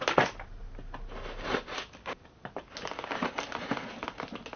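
Scissors cutting open a cardboard shipping box: irregular snips with crackling and crinkling of the cardboard, and a brief lull about halfway through.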